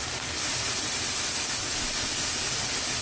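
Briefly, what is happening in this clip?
Steady roar of a high-powered commercial wok burner with chicken stock hissing and bubbling in the wok.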